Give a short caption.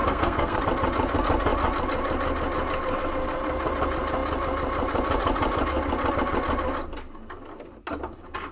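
Electric domestic sewing machine stitching a long straight seam at a steady speed.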